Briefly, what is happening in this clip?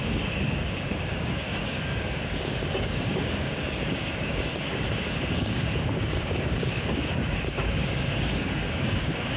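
A safari vehicle driving on an unpaved track, heard from inside: steady engine and road rumble with continuous rattling of the body.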